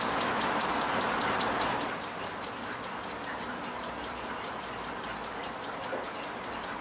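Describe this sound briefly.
Carriage clock's platform lever escapement ticking rapidly and evenly as the balance swings on its newly fitted balance staff.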